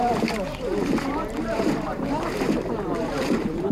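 Several voices talking over one another across the water, unintelligible market chatter from the boats, with a few short knocks and light splashes from wooden paddles.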